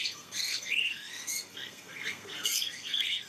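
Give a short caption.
Many caged pet birds, cockatiels among them, chirping and squawking in quick, overlapping calls throughout, over a faint steady low hum.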